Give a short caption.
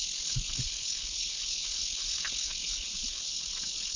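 Steady, high-pitched chorus of insects.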